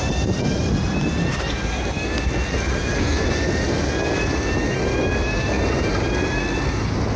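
Docked passenger ferry's engine running: a steady low rumble with a faint high whine that glides upward again and again, about once a second.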